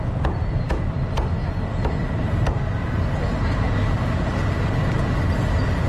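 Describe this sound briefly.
Meat cleaver chopping roast duck on a wooden chopping block.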